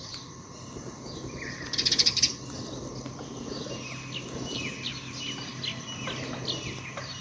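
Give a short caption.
Birds chirping and calling in many short notes.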